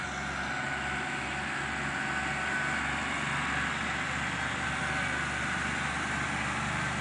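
Diesel engines of a Fiat 640 and a Ford 3610 tractor running hard and steady together, the Fiat pulling the Ford and its loaded sugarcane trolley on a tow chain.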